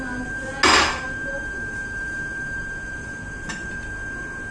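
A steady, faint high-pitched tone throughout, with one sharp clack of a dish or utensil set down on a table about a second in, ringing briefly, and a light tick near four seconds.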